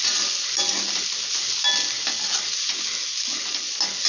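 A spatula stirring and scraping a dry fry of drumstick leaves, moong dal and grated coconut in a metal kadai, the food sizzling steadily. The spatula strikes the pan with a few sharp, briefly ringing clinks.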